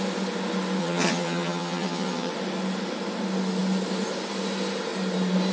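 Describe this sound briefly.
Heavy diesel mining machinery, a hydraulic excavator loading coal into a dump truck, running with a steady low drone.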